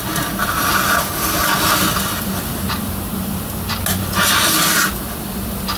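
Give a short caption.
A pencil is drawn along the edge of a steel square across brass sheet to mark out lines, giving three scratchy strokes.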